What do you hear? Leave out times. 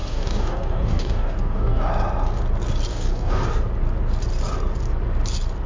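Steel truck tire chains clinking and jingling as they are handled and spread out on snow, in many irregular bursts of metal-on-metal rattling, over a steady low rumble.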